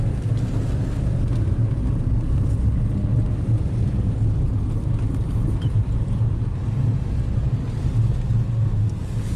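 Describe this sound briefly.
Car engine and tyre noise heard from inside the cabin while driving on a wet road, a steady low rumble.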